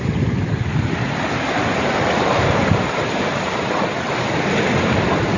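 Sea surf washing and breaking against shoreline rocks, a steady rushing noise, with wind rumbling on the microphone.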